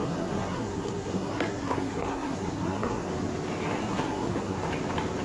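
Sheets of origami paper crinkling and clicking softly as hands tuck one paper module into another, a few irregular small ticks over a faint steady hum.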